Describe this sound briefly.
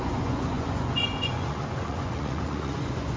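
Street traffic: vehicle engines running in a slow-moving line.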